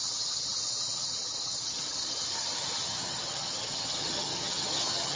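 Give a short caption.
Steady, high-pitched drone of an insect chorus in tropical vegetation.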